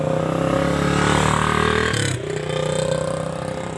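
Small motorcycle engines passing close: one grows louder and drops in pitch as it goes by a little past two seconds in, and another keeps running after it.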